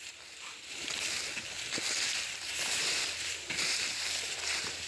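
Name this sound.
footsteps in grass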